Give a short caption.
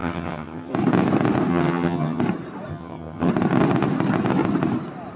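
Aerial fireworks display: a rapid, near-continuous barrage of shell bursts and crackling, coming in clusters with short lulls between them.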